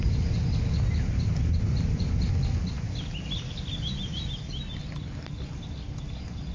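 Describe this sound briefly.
Outdoor ambience of birds calling in short, quick series of high chirps over a steady high insect drone, with wind rumbling on the microphone for two long stretches and scattered light ticks.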